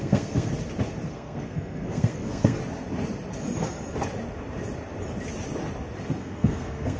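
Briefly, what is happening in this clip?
Passenger train running, heard from on board.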